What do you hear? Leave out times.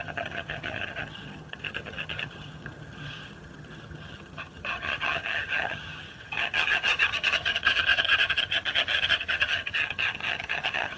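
Thick charcoal pencil scratching across a gessoed, ink-sprayed journal page in on-and-off runs of short strokes.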